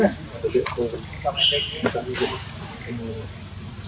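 Insects droning steadily at a high pitch, two even tones held throughout, with scattered short soft sounds underneath and a sharp click about a second in.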